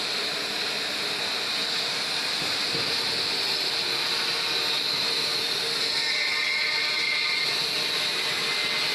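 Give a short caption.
CNC router's HSD spindle running at speed, its cutter milling a relief into a foam block: a steady high whine and hiss of cutting.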